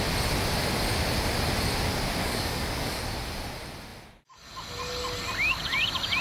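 Steady natural ambience with faint insect chirping, which fades out about four seconds in. Forest ambience with bird calls takes over: a regular pipping about four times a second, a few quick rising whistles and high trills.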